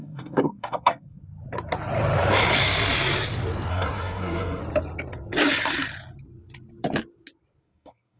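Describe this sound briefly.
Corded electric drill run in bursts to back out the screws holding a water-pump motor to its wooden mount: a few sharp clicks.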